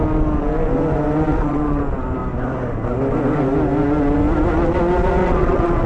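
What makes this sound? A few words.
kart engine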